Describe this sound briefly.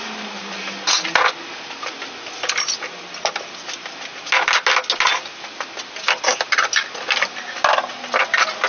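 Bottles, cans and small items clattering and knocking as they are lifted off wooden shelves and put down, in irregular clusters of sharp knocks and rattles.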